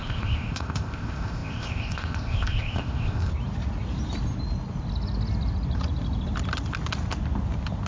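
Outdoor wind rumbling on the phone microphone, with scattered light clicks and knocks from handling and movement. A quick cluster of knocks comes near the end, and faint high chirps sound now and then.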